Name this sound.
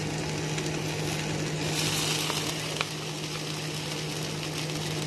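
frying food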